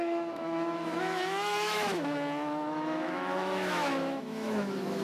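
Sport motorcycle engines revving high, their pitch climbing and then dropping sharply twice, as with gear changes.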